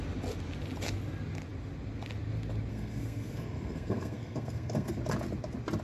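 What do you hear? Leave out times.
Street background.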